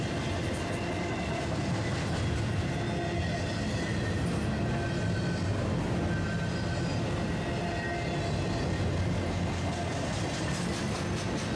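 Double-stack intermodal train's loaded well cars rolling by: a steady rumble and rattle of steel wheels on rail, with a run of quick clicks near the end.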